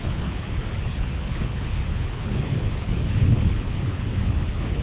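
Steady rain with a low rumble underneath that swells briefly about three and a half seconds in.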